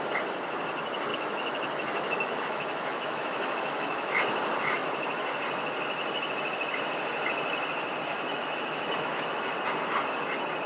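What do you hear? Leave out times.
Road noise heard from inside a moving vehicle.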